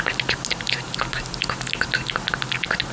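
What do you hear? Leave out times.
ASMR mouth sounds made right into a clip-on microphone cupped at the lips.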